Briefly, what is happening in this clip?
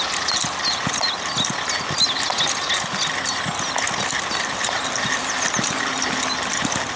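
A horse's hooves beating on a sand arena surface as it trots and lopes under a rider, with high chirping in the background.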